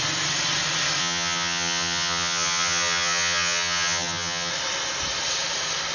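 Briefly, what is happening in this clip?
Oxy-fuel cutting torch hissing steadily as it cuts through steel plate.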